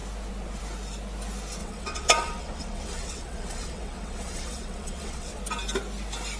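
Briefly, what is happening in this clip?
Metal spatula stirring poha (flattened rice) as it roasts in a large metal pot.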